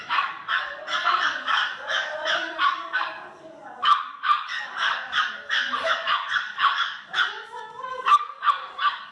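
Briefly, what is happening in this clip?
Two pinschers, a puppy and a larger dog, barking and yapping angrily at each other in rapid, overlapping volleys.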